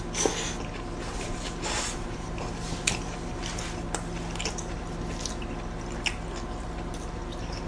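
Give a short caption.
Close-miked chewing and biting of burgers.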